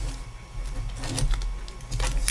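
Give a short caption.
Trading cards being handled and set down on a tabletop: a few scattered light clicks and taps over a faint low hum.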